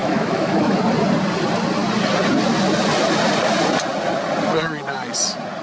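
Steady rush of wind and breaking ocean surf, with the wind buffeting the microphone; a sharp click about four seconds in.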